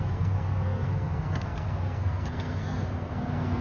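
Steady low hum of an idling engine, with a few faint clicks in the middle.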